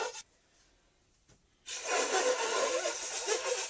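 Conch shell (shankh) blown in two breathy attempts, one ending about half a second in and another starting about two seconds in. Each is mostly rushing air with a weak, wavering buzz rather than a full clear note: the shankh is hard to sound, and the blower is not getting it to speak properly.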